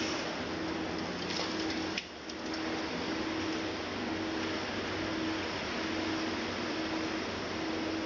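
Liebherr 954 long-front demolition excavator at work: its six-cylinder diesel runs under load with a steady rushing noise, over which a low tone pulses on and off a little faster than once a second. The level dips briefly a little after one and a half seconds in.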